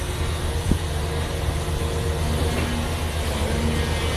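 Caterpillar 336 Next Gen excavator's diesel engine running steadily under load as the bucket works into the clay pile, with a single knock about a second in. A faint higher whine rides over the drone in the second half.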